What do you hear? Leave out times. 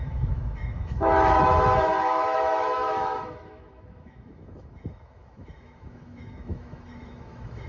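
CSX freight train's diesel locomotive horn sounding five blasts as the train approaches and passes.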